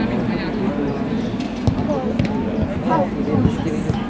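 Distant shouts and calls from players and onlookers across an open football pitch, with two sharp thuds of the ball being kicked about two seconds in.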